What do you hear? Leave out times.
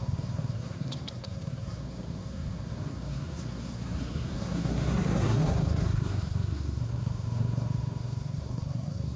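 Steady high-pitched drone of insects.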